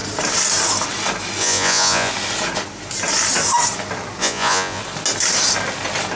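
Metal spatula stirring and scraping thick, sticky mango pickle around a stainless steel pan, in irregular strokes with a few sharp clinks against the pan.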